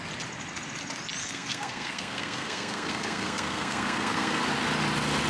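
Street ambience on a wet road: a steady hiss, with the hum of a motor vehicle coming in and growing louder over the last few seconds.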